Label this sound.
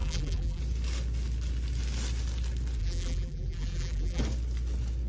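paper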